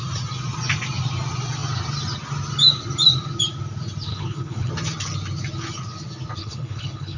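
Steady low hum with faint scattered clicks as a wire and solder are handled at the LED strip. A few short high chirps come about two and a half seconds in.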